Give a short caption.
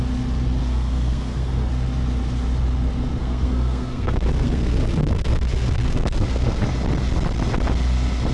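Sightseeing boat's engine droning steadily under the rush of water and spray along the hull, with wind on the microphone.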